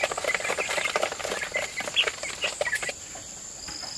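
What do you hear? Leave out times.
Young chickens feeding from a plastic tray: quick pecking taps mixed with soft peeps and clucks.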